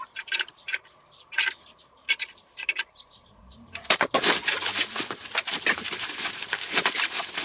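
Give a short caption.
Irregular metallic clicks and ticks of a small hand tool and screws being worked on the handle fittings of a ceramic mini kamado grill.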